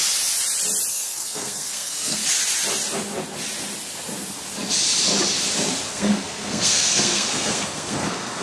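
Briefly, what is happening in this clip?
Steam locomotives working a train.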